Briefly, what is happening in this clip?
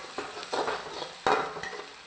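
Spice paste with spring-onion and garlic greens frying in oil in a kadhai, sizzling while a spoon stirs and scrapes it in irregular strokes.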